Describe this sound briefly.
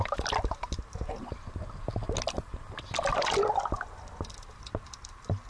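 Water gurgling and sloshing against a camera held underwater while snorkelling, with many small clicks and knocks. It grows louder.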